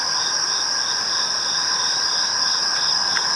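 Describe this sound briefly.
Night insect chorus of crickets or katydids: a steady high trill with a fast pulsing chirp beneath it, unbroken throughout. A few faint clicks and scratches sound over it.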